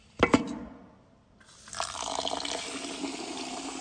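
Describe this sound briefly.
A single loud knock.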